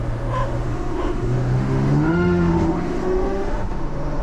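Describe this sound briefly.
Audi S3's turbocharged 2.0-litre four-cylinder pulling hard in a roll race, heard inside the cabin.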